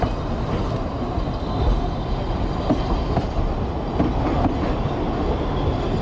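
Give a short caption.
Ffestiniog Railway Double Fairlie narrow-gauge steam locomotive pulling away.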